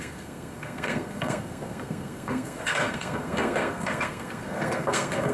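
Screwdriver hand-threading screws through a bathtub's overflow fitting into its metal mounting plate: faint, irregular small clicks and scrapes of metal on metal.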